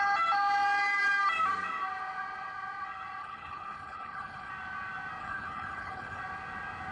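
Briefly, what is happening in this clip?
Emergency vehicle sirens sounding through city traffic, with engine and road noise underneath.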